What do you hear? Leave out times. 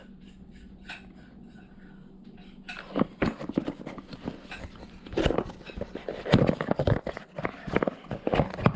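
Small hard parts being handled and set down, clinking and clattering.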